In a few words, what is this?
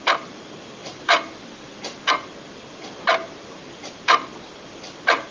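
alarm clock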